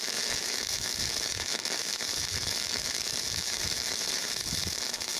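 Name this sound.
welding arc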